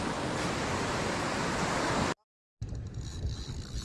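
Surf washing in over a sandy beach: a steady rushing noise that cuts off abruptly about two seconds in. After a brief silence a different, duller noise follows.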